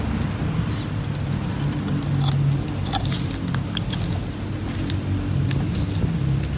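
Horsfield's tortoise biting and tearing leafy greens: a scatter of small, crisp crunches over a faint low hum.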